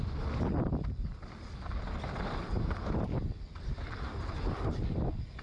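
Wind buffeting the camera microphone and the rumble of a mountain bike's tyres rolling fast over a dirt trail, a steady rough rush that swells and dips.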